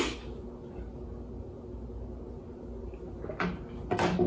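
Plastic food containers set down on a wooden coffee table, giving a few light knocks near the end. A short, sharp breath is heard just after the start.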